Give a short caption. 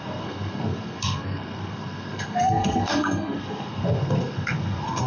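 Computer keyboard keys clicking in a few short, irregular runs of keystrokes while HTML code is typed.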